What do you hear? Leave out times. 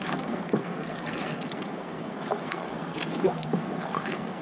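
Kayak paddle strokes: the blades dip and splash in the water and drip, with water washing along the hull, heard as a steady wash dotted with many small, irregular splashes.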